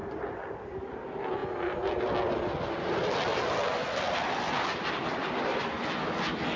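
Military fighter jet flying past low, its engine roar swelling about two seconds in and staying loud. A steady tone in the roar sinks slightly in pitch over the first three seconds.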